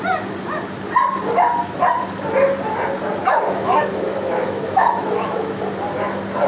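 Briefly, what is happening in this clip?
Many shelter dogs barking, yipping and whining together in the kennels, overlapping without a break, over a steady low hum.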